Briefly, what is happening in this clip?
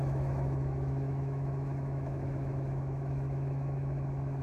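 Small helicopter's engine and rotor heard from inside the cabin in flight: a steady, loud drone with a deep even hum.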